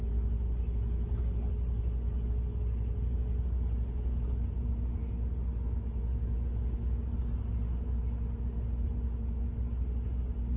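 Scania K230UB bus's diesel engine and ZF automatic gearbox heard from inside the saloon while under way: a steady low rumble with a gearbox whine. The whine fades about a third of the way in, then returns at a lower pitch and grows louder near the end.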